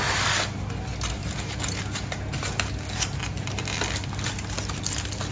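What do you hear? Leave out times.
Irregular rustling, crinkling and light clattering handling noises over a steady low hum.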